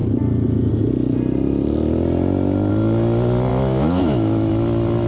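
M2R pit bike's single-cylinder four-stroke engine running under throttle as it is ridden, heard from on the bike. The revs climb gradually, then rise and fall quickly in a short blip about three and a half seconds in before holding steady.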